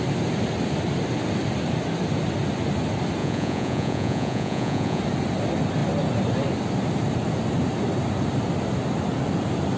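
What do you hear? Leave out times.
River water rushing through the open sluice gates of a barrage and churning in rapids below.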